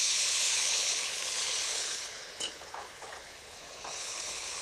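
Pan of pancetta, fennel and onion sizzling and hissing as white wine is poured into it. The hiss is strongest at first, dies down about two seconds in with a couple of faint clicks, and picks up again near the end.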